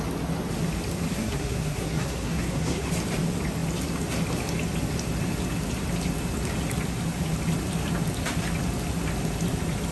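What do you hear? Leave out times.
Steady rushing kitchen noise with a constant low hum underneath and a few light clicks and knocks scattered through it.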